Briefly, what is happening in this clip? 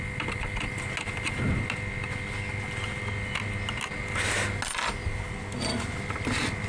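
Scattered light clicks and taps of small parts and a thin wire being handled in the open plastic case of a satellite receiver, with a few brief rustles. A faint steady high tone and low hum run underneath.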